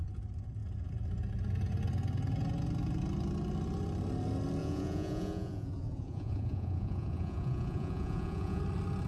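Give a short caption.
Harley-like motorcycle engine sound played through the car's speakers by a Bluetooth engine-sound gadget, following the revs of a Renault Clio 4 under hard acceleration, heard inside the cabin.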